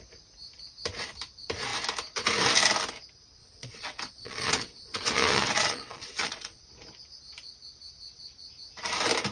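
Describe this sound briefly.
A cat digging in pellet litter in a plastic litter box, covering up after urinating.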